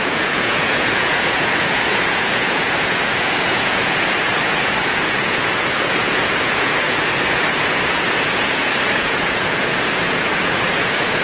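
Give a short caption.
Heavy rain: a steady, loud rush of falling and running water.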